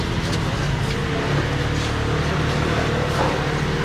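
An engine running steadily with a low hum, with a few faint knocks over it.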